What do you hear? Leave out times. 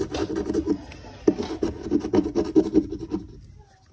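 Rapid scratching on paper or card, in three runs with short pauses between them.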